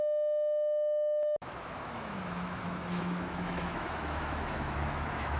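A steady broadcast test-card tone that cuts off sharply about one and a half seconds in. Then the steady rush of vehicle and road noise with a low hum, as from inside a moving car, with a few faint clicks.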